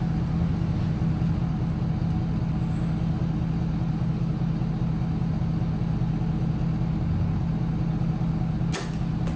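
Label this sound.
compound bow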